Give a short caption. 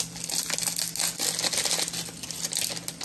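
Plastic seasoning sachets crinkling and tearing as they are opened and squeezed out over dry rice noodles in a ceramic bowl.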